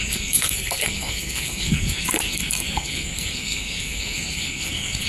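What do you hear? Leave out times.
Steady chorus of night insects chirring.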